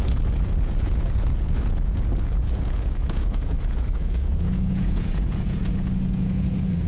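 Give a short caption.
Ford Bronco driving over rough ground, heard from the cab: loud, rumbling engine and drivetrain noise, distorted on the microphone.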